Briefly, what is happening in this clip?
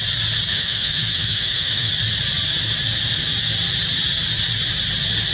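A chorus of cicadas, a steady high-pitched drone with a fast pulse to it that does not change.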